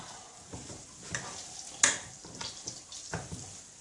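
Raw chicken pieces being squeezed and mixed by hand with coarse salt on a wooden chopping board: soft wet squelching with a few sharper smacks, the loudest about two seconds in. Under it, a faint steady sizzle from pans frying on the stove.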